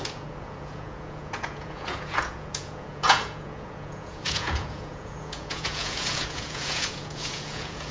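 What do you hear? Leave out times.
Hand drafting on paper on a desk: irregular scratchy strokes of a pencil and compass.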